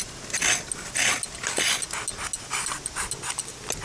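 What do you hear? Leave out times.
Rough scraping strokes of a curved iron blade peeling the skin off pointed gourds (potol), coming in short uneven strokes with an occasional sharp click.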